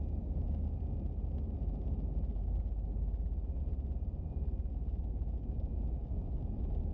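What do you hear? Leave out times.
Airbus A320 cabin noise while taxiing: a steady low rumble from the engines and rolling gear, with a faint steady high whine over it.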